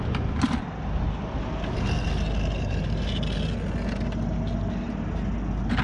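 Road traffic on the bridge, a steady low rumble with a passing vehicle's faint whine in the middle. A few sharp metal clinks from rusty scrap bars being handled, shortly after the start and again near the end as the bars go into a bucket.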